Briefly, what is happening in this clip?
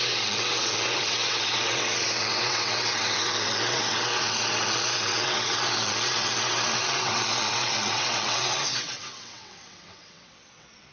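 Diesel engine of an International pulling tractor running flat out under heavy load as it drags a weight-transfer sled.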